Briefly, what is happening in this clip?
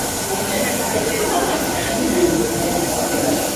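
Indistinct voices of people talking in the background over a steady hiss, with a few brief knocks.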